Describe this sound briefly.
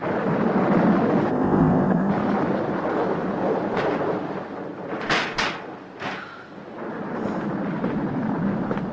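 Thunderstorm: a steady rushing noise with rumbling swells, broken by many short, sharp cracks.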